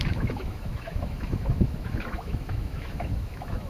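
Wind rumbling on the microphone over calm sea water, with small irregular lapping and splashing sounds close by.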